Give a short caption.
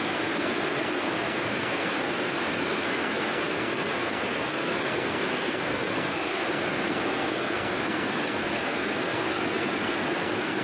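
Heavy rain falling steadily on a corrugated metal roof, an even unbroken hiss.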